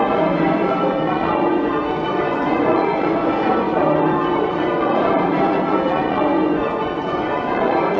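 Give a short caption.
Christchurch Priory's church bells being change-rung full-circle, an unbroken, even stream of bell strokes in rotating order, heard from the ringing chamber beneath the bells.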